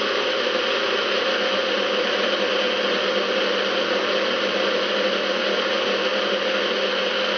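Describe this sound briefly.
A personal bullet-style blender runs steadily at one pitch, chopping cashews, herbs, garlic and oil into a sauce.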